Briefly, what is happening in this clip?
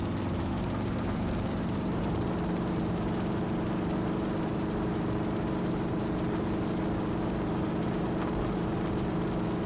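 Piston-engine helicopter in flight, heard from inside the cabin: a loud, steady drone of engine and rotor.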